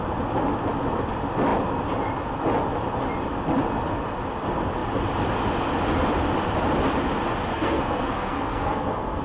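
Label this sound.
train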